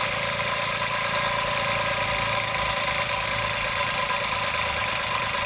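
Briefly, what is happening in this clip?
Small hobby steam engine running steadily at speed, spinning a small DC motor that is used as a generator.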